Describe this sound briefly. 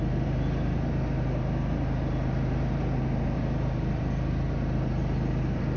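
Riding lawn mower's engine running steadily at a constant speed as the mower drives along, a continuous low drone.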